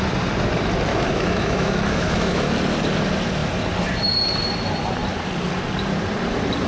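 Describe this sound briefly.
Street traffic: scooter and car engines running steadily at an intersection, easing slightly over the stretch.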